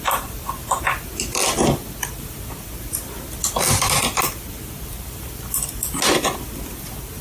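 A small screwdriver working screws out of a PowerBook 180 laptop's display: faint scattered clicks and scrapes of metal on metal and plastic, with slightly louder clusters about one and a half, three and a half and five and a half seconds in.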